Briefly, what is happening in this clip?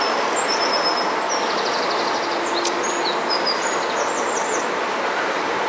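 A small songbird singing short, rapid trills and chirps over a steady rush of distant jet aircraft noise from taxiing airliners.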